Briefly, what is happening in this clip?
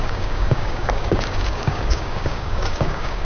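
Footsteps walking on the wooden plank deck of a covered bridge.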